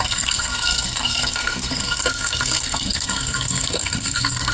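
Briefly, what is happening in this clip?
Gasoline pouring in a faint, steady trickle from a gas can into a chainsaw's fuel tank.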